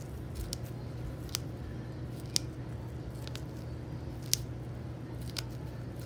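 Gloved fingers pressing epoxy putty into a torn drywall hole: a few faint, sharp clicks and ticks, the clearest about two and a half and four and a half seconds in, over a steady low hum.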